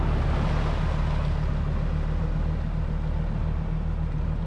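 Tractor engine running steadily with a low hum as the tractor drives through shallow sea water, with a steady rush of splashing water over it.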